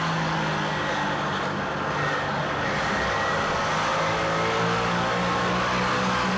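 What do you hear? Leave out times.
Onboard sound of a Trans Am Series race car's engine running hard at high revs. The pitch holds fairly steady for most of the stretch.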